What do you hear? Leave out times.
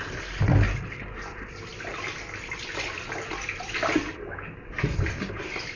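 Kitchen tap running into a plastic basin while raw sheep meat is rinsed and rubbed by hand, with water splashing steadily. Several sharp thumps stand out.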